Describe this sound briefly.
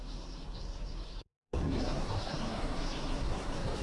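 Fast-flowing river water rushing steadily.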